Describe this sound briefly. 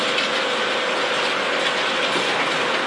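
Concrete batching plant machinery running: a steady, loud mechanical rattle and clatter with a constant tone running through it.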